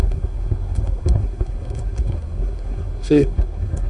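A few keystrokes on a computer keyboard as a terminal command is typed, heard as scattered light clicks over a steady low rumble, with a short voiced sound from a man near the end.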